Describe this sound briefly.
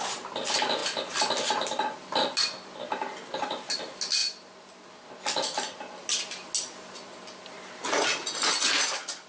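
Metal parts of an LED lamp module clinking and knocking as the round finned aluminium heatsink assembly is handled and set down on a hard surface.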